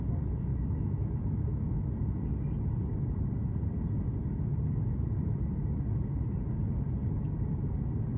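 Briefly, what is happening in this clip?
Steady low rumble of a Boeing 737-8 MAX's cabin on final approach: the CFM LEAP-1B engines and the airflow heard from a seat over the wing, with faint thin steady tones above the rumble.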